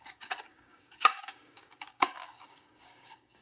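Hard plastic toy parts clicking and knocking as a clear tinted canopy is handled and fitted onto a vintage G.I. Joe vehicle's plastic hull. Small rubbing and tapping sounds, with two sharp clicks about a second apart in the middle.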